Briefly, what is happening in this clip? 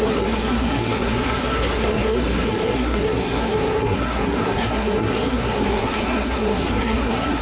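JR 201 series chopper-controlled electric train running at a steady speed, heard from inside the car: a constant rumble of wheels on rail with a steady hum of several tones from the running gear.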